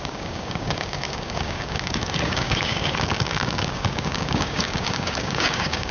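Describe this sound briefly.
Lit birch bark catching and crackling in a stone fire ring.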